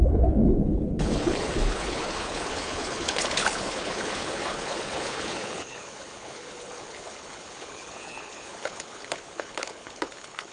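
A shallow stream running, opening with a deep underwater rumble that gives way to the hiss of flowing water just over half a second in; the water sound drops lower about halfway through. A few short chirps sound over it, and near the end comes a run of sharp crackling clicks from a crumpled plastic bottle being handled.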